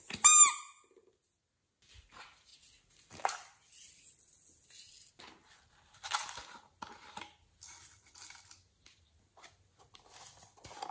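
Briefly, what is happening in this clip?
Crinkling and rustling of a clear plastic piping bag and small knocks of things being picked up and set down.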